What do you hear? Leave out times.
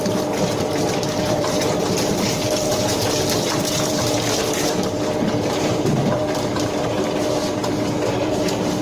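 Commercial spiral dough mixer running steadily.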